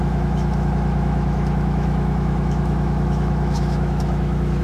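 Wooden fishing boat's inboard engine running steadily, a continuous low drone.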